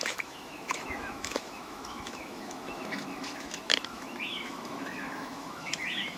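Scattered sharp clicks and rustling as a skinning knife works through goat meat and hide at the hindquarter, with a few short bird chirps in the background.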